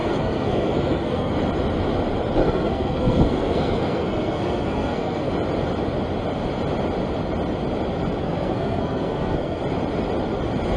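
Heavy ocean surf breaking and washing over sandstone rock ledges, a continuous loud rushing, with wind buffeting the microphone.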